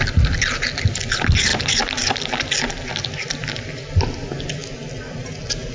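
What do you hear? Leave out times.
Maltese puppy crunching and chewing a piece of raw apple.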